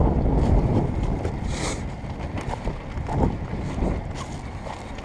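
1978 Yamaha YZ80's single-cylinder two-stroke engine running as the dirt bike is ridden, mostly covered by wind rumbling on the microphone.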